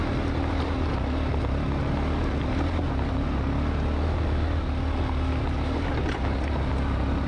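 Motorcycle engine running at a steady pitch through the whole stretch.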